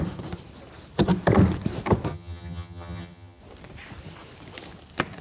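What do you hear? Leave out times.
Staples being pulled from the bottom edge of a large cardboard shipping crate by hand: irregular sharp snaps and knocks on the cardboard, several of them.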